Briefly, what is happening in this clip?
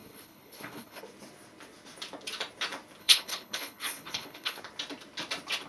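Two-week-old Border Collie puppies suckling with their mother, who licks at them.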